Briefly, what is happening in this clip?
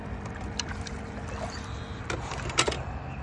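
Steady low hum of a boat's motor under a rushing noise.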